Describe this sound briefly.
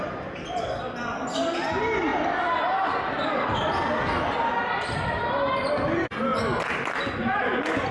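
Live gym sound at a basketball game: a basketball bouncing on the hardwood court again and again, with voices of players and spectators calling out, echoing in the large hall.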